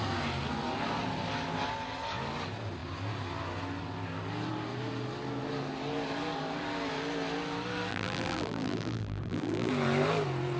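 Dirt late model race car V8 engines running hard around a clay oval, their pitch wavering as they lift and get back on the throttle through the turns. About nine seconds in, a car passes close by: its pitch drops sharply and then climbs again as it accelerates away.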